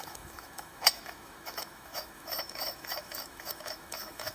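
Metal inch-and-a-quarter pipe nipple being screwed by hand into a brass foot valve: a sharp metallic click about a second in, then a run of small ticking clicks as the threads turn.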